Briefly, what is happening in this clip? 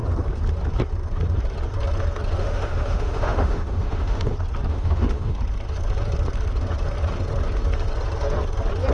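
Mountain bike descending a rocky, loose-stone trail, heard through a camera mounted on the bike: a constant low rumble of wind and vibration.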